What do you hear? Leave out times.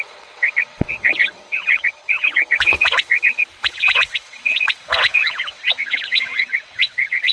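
Common quail calling: rapid runs of short, high chirping notes, broken by louder, harsher calls, the 'kirak' sound used by quail keepers and hunters.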